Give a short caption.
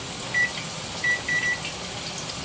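Battered shrimp and potatoes frying in hot oil on the stove: a steady sizzle with scattered crackles and pops.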